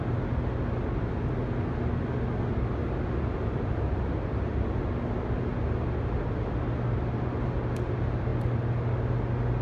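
Hoover Dam's hydroelectric generator units running in the powerhouse hall: a steady, deep hum.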